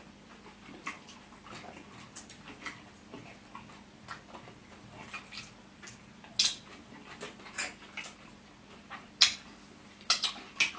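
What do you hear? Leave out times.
Eating sounds from people eating eba and okra soup by hand.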